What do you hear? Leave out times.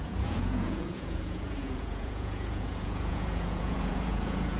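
Forklift engine running while its reversing alarm beeps in three runs.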